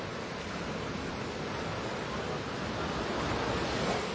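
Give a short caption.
Ocean surf breaking and washing up the shore.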